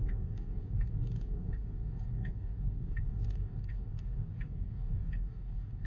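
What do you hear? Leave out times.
Low tyre rumble from a Tesla Model 3 rolling slowly over a gravel road, heard inside the cabin.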